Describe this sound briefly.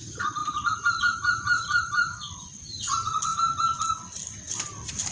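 Male zebra dove cooing in bouts of rapid, stuttering trilled coos, several phrases in a row with pauses between bouts.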